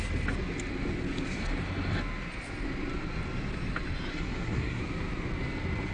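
Steady low rumble of a moving car heard from inside the cabin: engine and tyre noise on the road.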